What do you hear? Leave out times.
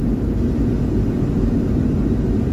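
Steady road noise inside a moving car on a rain-soaked road: tyres on wet tarmac and the engine running.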